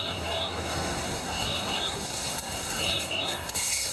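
Short, high whistle blasts in quick pairs, repeating about every second and a half in a regular rhythm, over the steady din of a large mikoshi procession crossing the bridge.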